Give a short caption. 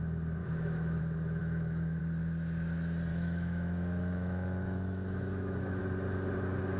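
Subaru Impreza STI's turbocharged flat-four through an A.R.T. titanium exhaust, a steady low drone while driving at a steady speed, slightly muffled by a waterproof camera housing.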